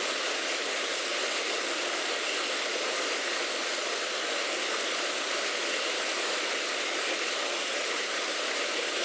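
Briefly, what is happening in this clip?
Steady, even rush of falling water from a waterfall pouring down an artificial rock wall.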